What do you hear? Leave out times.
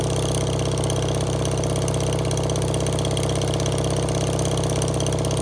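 The engine of a 1987 Wood-Mizer LT40 portable sawmill runs steadily at an even speed.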